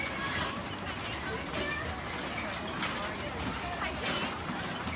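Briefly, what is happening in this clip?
Indistinct voices of children and adults chattering over the steady low rumble of a kiddie carousel ride running.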